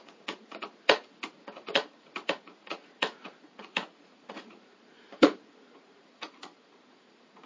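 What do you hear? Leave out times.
A bare ground wire being bent and pushed into place among the wires of a breaker panel: irregular small clicks, taps and scrapes of wire against wire and metal, coming in bunches.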